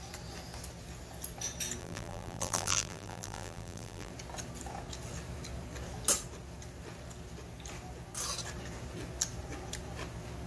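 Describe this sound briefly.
Eating sounds: chopsticks and a metal spoon click and scrape against a stainless steel bowl of barley bibimbap, with chewing and slurping.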